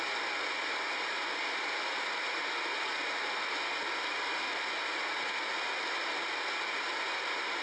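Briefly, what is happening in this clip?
Steady static hiss from an Icom communications receiver tuned to 119.900 MHz AM on the airband, squelch open with no transmission on the channel.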